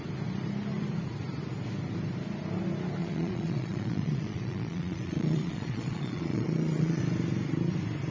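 Many motorcycle and scooter engines running together as traffic pulls away over a level crossing, overlapping into a steady drone that grows a little louder.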